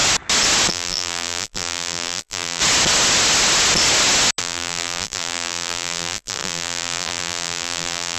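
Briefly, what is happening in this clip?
Loud, steady static hiss from a cheap mini camera's own audio recording.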